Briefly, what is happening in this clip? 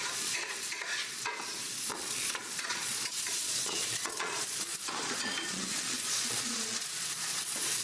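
Shrimp and corn kernels sizzling in hot oil in a nonstick pan, with a spatula repeatedly scraping and tossing through them.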